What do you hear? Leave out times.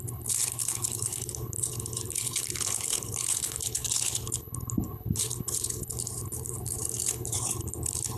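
Clear plastic wrapping crinkling and tearing as it is pulled off plasticine blocks by hand, in irregular crackles over a steady low hum.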